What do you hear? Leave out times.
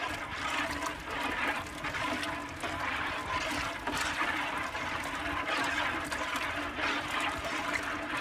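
Large metal cauldron of liquid boiling hard over an open wood fire, a steady bubbling rush with small irregular crackles throughout.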